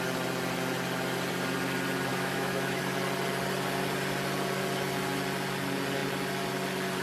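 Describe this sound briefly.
Quicksilver ultralight's engine and pusher propeller running steadily at cruise in flight, over a steady hiss of rushing air.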